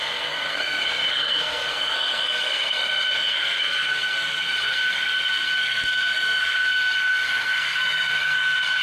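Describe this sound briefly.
Model New Haven EP-5 electric locomotive running with a string of freight cars: a steady whine from the model's motor over the rolling rattle of wheels on the track.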